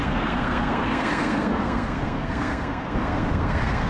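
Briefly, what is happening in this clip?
Road traffic on a busy city street: a steady rumble of cars passing, swelling and fading as individual vehicles go by.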